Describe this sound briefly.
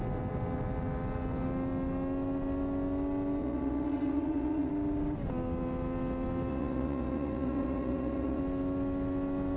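Yamaha MT-09 inline three-cylinder engine, remapped and fitted with a full exhaust system, pulling hard at full throttle toward top speed.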